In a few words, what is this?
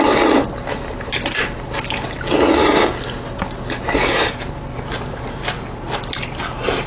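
noodle slurping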